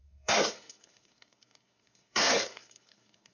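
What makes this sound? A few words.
exploding target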